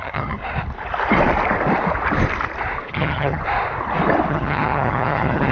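Water splashing and sloshing right at a camera held at the water surface, with wind buffeting the microphone. The splashing gets louder about a second in, and again about three seconds in.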